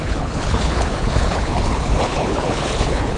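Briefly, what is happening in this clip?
Gulf surf washing against the jetty rocks, with wind buffeting the microphone. A steady low hum runs underneath, fitting the portable Honda generator that powers the lights.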